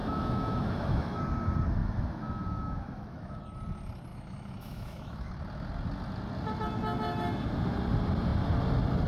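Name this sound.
garbage truck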